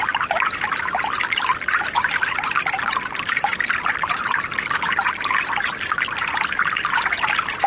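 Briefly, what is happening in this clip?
Stream water flowing steadily: a continuous, even trickle made of many small splashes.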